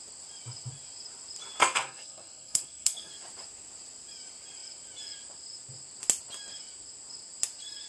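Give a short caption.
Crickets chirring steadily, with irregular sharp pops and crackles from pine and oak wood shavings and slats burning in a steel charcoal retort.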